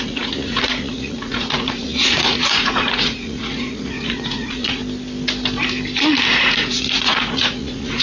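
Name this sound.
paper pages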